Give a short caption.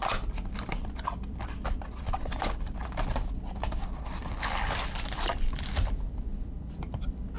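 Baseball card packaging being torn open and handled: wrappers ripping and crinkling, with scattered clicks and taps of packs and cards.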